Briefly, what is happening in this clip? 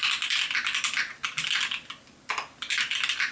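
Tofu 60 mechanical keyboard with lubed, filmed SP-Star Meteor Orange linear switches, PBT Cherry-profile keycaps, case foam and a tape mod, typed on fast: runs of rapid keystrokes broken by brief pauses.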